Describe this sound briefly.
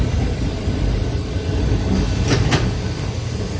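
Streetcar running along street track, heard from inside the car: a steady low rumble of wheels and running gear.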